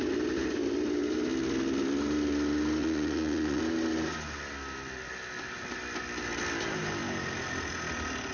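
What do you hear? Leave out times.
Honda FL350 Odyssey's engine idling.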